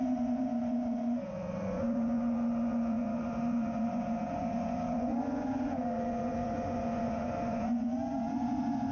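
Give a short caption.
FPV quadcopter's brushless motors and propellers whining in flight, the pitch dipping and rising with the throttle.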